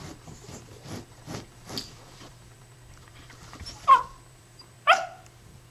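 A small terrier scraping its paws under a wooden cabinet at a ball stuck out of reach: a quick run of scrapes, then two sharp yips about a second apart, each falling in pitch.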